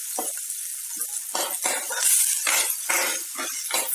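Sliced onions frying in hot oil in a kadai, sizzling steadily, while they are stirred and the utensil scrapes and knocks against the pan several times at an uneven pace.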